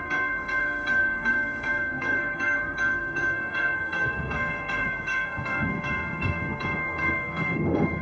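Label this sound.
crossing bell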